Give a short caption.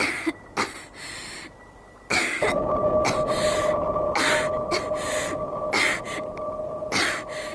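A person coughing hard and repeatedly in short, irregular fits, as with a cold.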